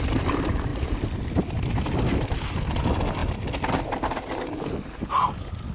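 Ride noise of a Vitus Sommet mountain bike descending a dirt and gravel trail: tyres rolling and the bike clattering over bumps, with wind buffeting the microphone. A brief squeak about five and a half seconds in.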